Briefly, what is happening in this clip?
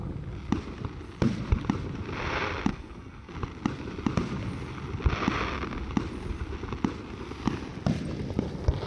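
Fireworks display: a string of sharp bangs and crackles from bursting shells.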